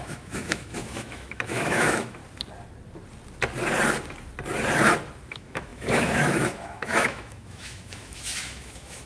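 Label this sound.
palette knife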